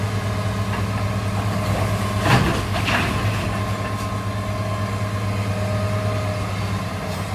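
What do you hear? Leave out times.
New Holland E245 crawler excavator's diesel engine running steadily, broken by loud crashes of concrete and brick rubble as the bucket dumps debris into a dump truck's steel bed and digs into the rubble pile.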